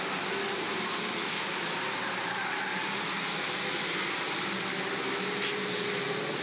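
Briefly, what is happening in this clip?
Engines of a pack of old saloon stock cars racing round an oval track, several running and revving at once, their pitches rising and falling as the cars pass through the bends.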